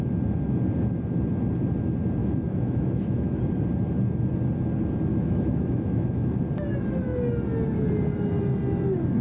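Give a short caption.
Steady cabin noise of a Boeing 767-300 jet in flight, heard from a window seat over the wing: engine and airflow noise with a constant faint high whine.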